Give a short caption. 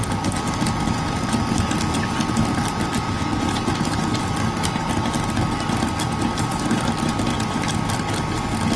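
Induction cooker running under a pot of simmering oats: a steady fan hum with a faint constant high whine.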